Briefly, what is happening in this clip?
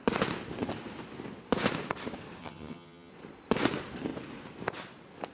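A 25-shot, 1.2-inch consumer fireworks battery (FP B358 'Big Ben') firing shot after shot.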